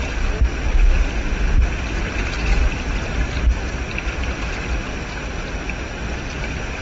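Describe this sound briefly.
River water rushing through a shallow riffle around a wader. A steady low rumble runs under it.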